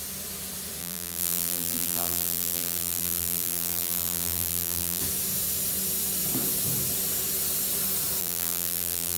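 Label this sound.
airbrush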